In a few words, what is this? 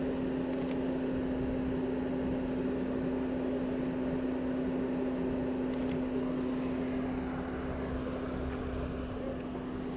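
engine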